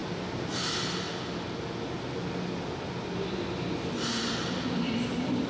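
São Paulo Metro subway trains in the station, with a steady low running hum. Two short sharp hisses of air come about half a second in and again about four seconds in, and a low whine rises in pitch over the second half.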